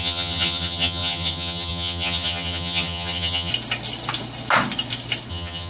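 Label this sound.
stove cooking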